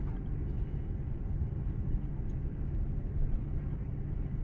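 Steady low rumble heard inside the cabin of an Airbus A330-343 rolling on the ground, its Rolls-Royce Trent 700 engines running.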